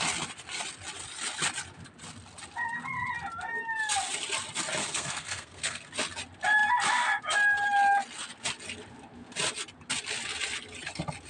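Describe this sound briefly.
Aluminium foil crinkling and rustling as it is folded and pressed around a fish.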